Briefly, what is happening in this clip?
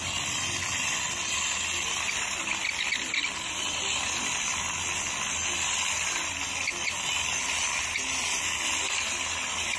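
Plastic toy army truck pushed by hand along rough concrete: its wheels give a steady gritty rolling noise.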